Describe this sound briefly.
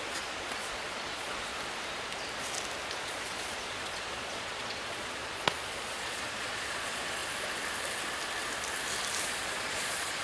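Bacon frying in a cast iron pan over campfire embers.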